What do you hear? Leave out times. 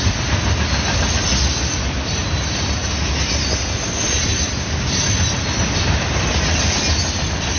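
A long freight train's cars rolling past close by: tank cars, coil cars and gondolas rumbling and clattering over the rails.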